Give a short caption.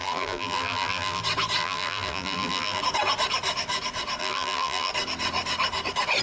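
Small file (an Iwasaki float) rasping wood in the blade channel of a Japanese plane's wooden block, in quick continuous strokes, shaving off the pencil-marked high spots where the tight blade fouls.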